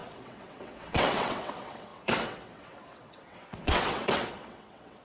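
A 120-shot aerial firework cake firing. It gives five sharp bangs, roughly one a second with two close together near the end, and each bang trails off in a fading rumble.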